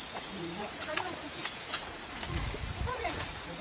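Steady, high-pitched chorus of night insects, with faint voices of people in the background.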